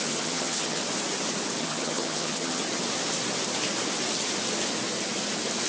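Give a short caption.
Hurricane-force wind driving heavy rain: a loud, steady rush without letup.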